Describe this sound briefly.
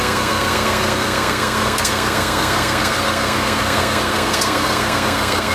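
An engine running steadily at an even speed.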